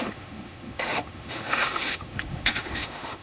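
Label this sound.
ladle stirring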